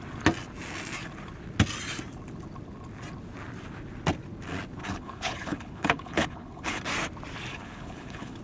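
Miner's metal bar striking and scraping solid sulphur to break off chunks: three sharp knocks spaced a second or two apart, then a quicker run of knocks and scrapes.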